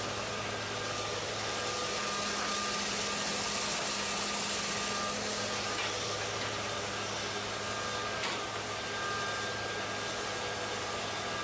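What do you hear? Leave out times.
John Deere 200C LC excavator's diesel engine running steadily as the boom and bucket work dirt, a constant hum with a steady whine over it and a few faint knocks.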